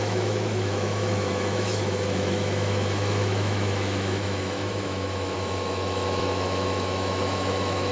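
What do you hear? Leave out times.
Kirby Legend II upright vacuum cleaner running steadily on carpet: a loud, even motor noise with a low hum and a steady high tone.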